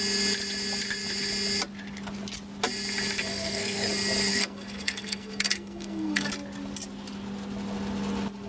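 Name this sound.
milling machine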